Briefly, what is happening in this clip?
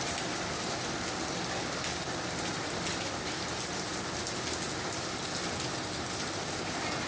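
Heavy rain falling, a loud steady hiss with scattered sharp drop ticks.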